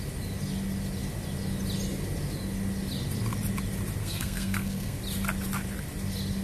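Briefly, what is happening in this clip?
Cats crunching dry kibble: irregular short crunches, over a steady low hum.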